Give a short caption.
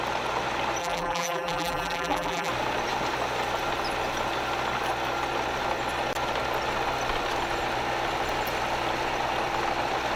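Heavy diesel earthmoving machinery running steadily.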